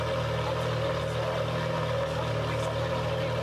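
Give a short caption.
Gemballa Mirage GT's V10 engine idling steadily, with no revs.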